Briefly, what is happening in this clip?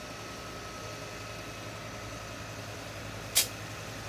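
Diesel engine running steadily with a low hum, slowly growing louder as the railcar closes up on a stopped rail-road excavator.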